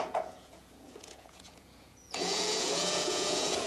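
A couple of short knocks, then about two seconds in a cordless drill starts and runs steadily, its pitch rising a little, driving a washer-head screw into the dumbwaiter's metal guide-rail bracket at the floor.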